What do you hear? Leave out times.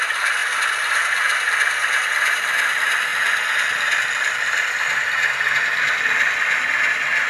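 Märklin H0 V36 model diesel locomotive running, its ESU sound decoder playing a steady diesel engine sound over the running noise.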